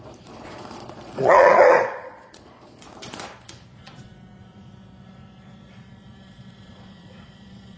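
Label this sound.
dog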